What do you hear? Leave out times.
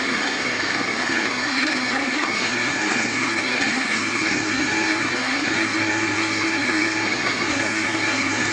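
Machine spindle running steadily with a constant whine, driving a homemade hardened drill-rod cutter as the helical fixture feeds a small 12L14 leaded-steel gear blank up through it and back to cut one tooth.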